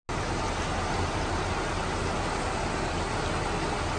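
Steady rushing background noise with a low hum, cutting in abruptly a moment in after dead silence and holding even throughout.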